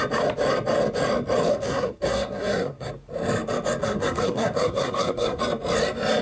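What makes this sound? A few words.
knife sharpening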